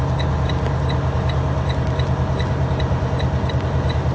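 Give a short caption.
Semi truck's diesel engine running steadily at low speed, heard from inside the cab as a low, fast-pulsing drone.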